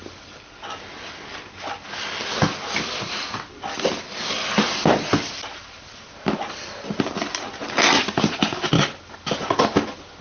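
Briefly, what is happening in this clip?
Cardboard box being opened by hand: irregular scraping, rustling and tapping as the flaps and cardboard handle are pulled free and folded back.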